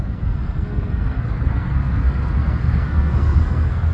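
Engine noise of a landing aircraft passing low overhead on final approach, a steady rushing drone that grows louder and then eases near the end.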